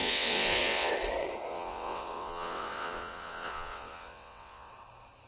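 A long rushing whoosh like a rocket lift-off, with a faint rising tone near the start, fading away over about five seconds.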